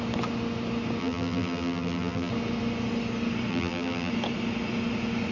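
An engine idling steadily with a constant hum, and a couple of faint clicks.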